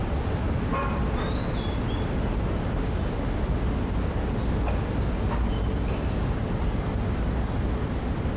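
Steady outdoor hiss with several short, high bird chirps scattered through it, and a sharp click about a second in.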